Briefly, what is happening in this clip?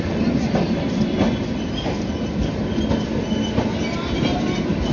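Coaches of an arriving Indian express passenger train rolling past a platform.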